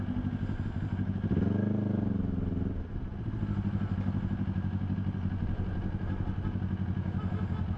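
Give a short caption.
Kawasaki Ninja 400 parallel-twin through a Yoshimura R11 full-system exhaust, riding in traffic.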